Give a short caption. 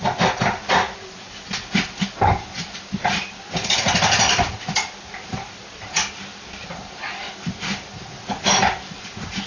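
Square steel tubes knocking and clanking against a homemade square-tube clamping jig as they are set in place.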